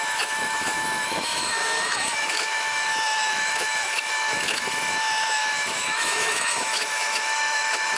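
Cat 304 mini excavator running while digging, with a steady high-pitched hydraulic whine over the engine and a few short knocks.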